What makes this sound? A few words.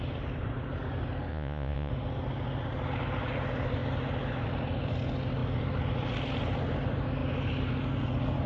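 diesel locomotive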